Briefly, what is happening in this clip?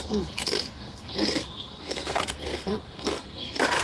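Close-up eating sounds.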